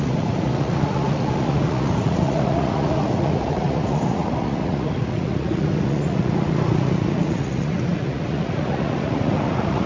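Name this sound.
background noise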